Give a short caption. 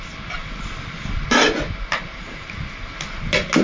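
A metal spoon clinking and scraping against a metal pan and plates as rice is dished out and eaten.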